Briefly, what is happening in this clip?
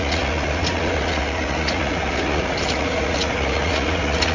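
Heavy diesel engine running steadily at idle, a constant low hum with a steady mid-pitched tone over it, and a few faint clicks scattered through.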